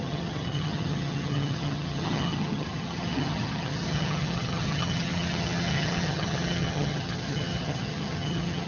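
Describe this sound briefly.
Motor vehicle engines running, their drone swelling and fading.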